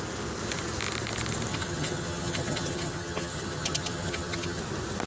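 Honey bee swarm humming at a hive entrance as the bees crawl in, a steady low buzz with faint crackling ticks. It cuts off with a sharp click about four and a half seconds in.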